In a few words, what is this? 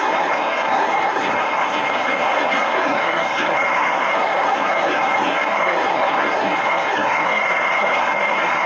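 forging press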